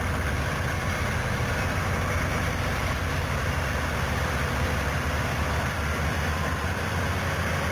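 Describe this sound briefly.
Heavy diesel engines of a Caterpillar 651B wheel tractor scraper and a Caterpillar D10N crawler dozer repowered with a C27 engine, running steadily as the dozer push-loads the scraper. The sound is even, with no sharp knocks or changes.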